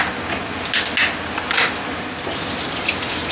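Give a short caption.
About five sharp clicks and taps, irregularly spaced, as grapes are plucked from the bunch and dropped into a glass bowl.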